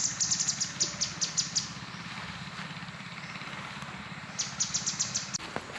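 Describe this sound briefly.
Birds calling in several bursts of quick, high trilled notes, over a steady low engine hum. A few soft footsteps are heard too.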